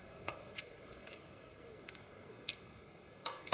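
A few faint metallic clicks of a screwdriver working at the cap of a bottle of Puro Rosé sparkling wine held neck-down in a bowl of water, then near the end two sharp cracks, the louder second one as the cap lets go under the wine's pressure.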